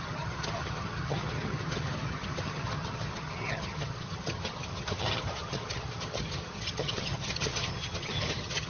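Hoofbeats of a horse trotting in a sand arena. The sharp, irregular clicks come more often and louder in the second half as the horse passes close by.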